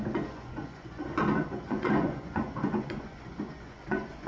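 A utensil knocking and scraping against a cooking pot in a run of irregular clinks, the loudest about one and two seconds in.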